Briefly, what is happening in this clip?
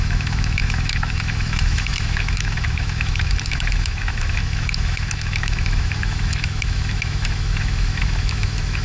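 Touring motorcycle riding at speed in heavy rain: a steady low rumble of engine and wind on the microphone, with raindrops ticking sharply and irregularly on the camera.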